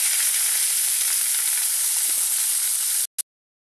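Shredded cabbage and potato pieces sizzling loudly as they go into hot oil in a metal kadhai, a steady frying hiss that cuts off suddenly near the end.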